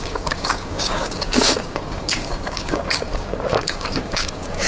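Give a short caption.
Close-miked eating of braised pig trotters: biting and gnawing the skin and meat, with chewing and a steady run of irregular sticky clicks and smacks.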